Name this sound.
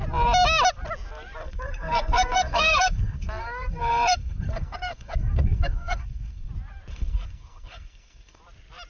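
goose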